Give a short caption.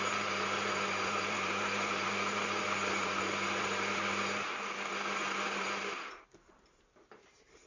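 Metal lathe turning a half-inch mild steel bar down with a carbide insert tool: a steady motor hum under the hiss of the cut.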